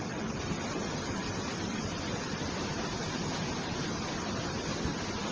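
Muddy floodwater surging down a swollen river at a waterfall: a steady, loud rush of churning water.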